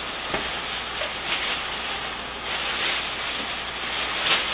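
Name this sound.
deep fryer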